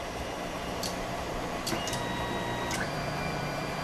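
KINGROON 3D printer running its homing routine: its stepper motors whine as the axes drive toward their home positions. The pitch changes with a small click at about one, two and three seconds in.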